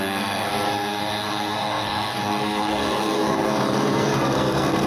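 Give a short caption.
A crowd of 50cc two-stroke mopeds and small motorcycles running together, several buzzing engine notes overlapping and rising and falling as they rev and pull away.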